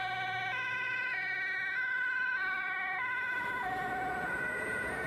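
Two-tone emergency siren of a fire brigade mobile crane truck, switching between a high and a low note about every two-thirds of a second, each note with a fast wobble. The notes drop slightly in pitch about three and a half seconds in as the truck passes.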